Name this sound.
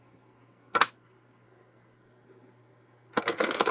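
Plinko board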